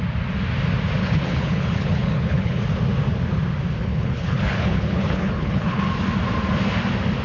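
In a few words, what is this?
jet airliner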